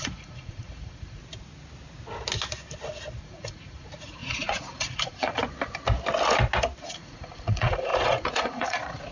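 Handheld tape-runner adhesive rasping in short strokes across the backs of paper photo squares, mixed with paper handling and the squares being pressed onto the page. Irregular scrapes and clicks, busiest in the second half, with a sharp click near the end.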